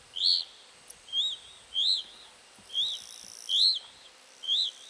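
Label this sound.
crane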